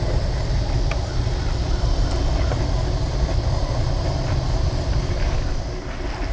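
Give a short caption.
Steady low rumble and hiss of wind and handling noise on a hand-carried action camera, with a few faint clicks scattered through it.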